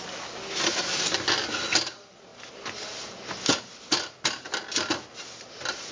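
A cloth scrubbing the metal drip pan and coil burner of an electric stove, a rubbing, scraping noise in the first half, then a run of light clicks and knocks as the metal parts are handled.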